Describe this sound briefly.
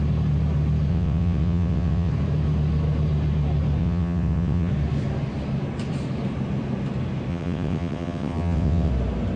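New Flyer D40LF diesel transit bus heard from inside while under way.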